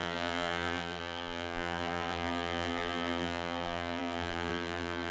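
Steady vehicle engine running sound, the sound given to a toy JCB backhoe loader moving along a toy road.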